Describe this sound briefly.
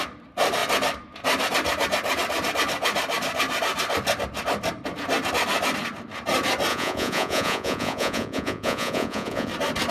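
Continuous rasping and scraping as the edges of freshly drilled holes in the tank wall are cleaned of burrs.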